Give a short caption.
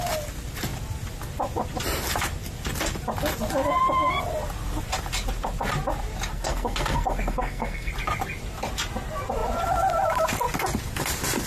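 A game rooster clucking softly in short runs, with scattered sharp clicks through the clucks.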